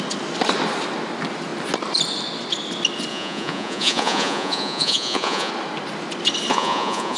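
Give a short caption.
Tennis play on an indoor hard court: repeated sharp pops of racket strikes and ball bounces, with brief high squeaks of shoes on the court surface, over the steady hum of a large arena.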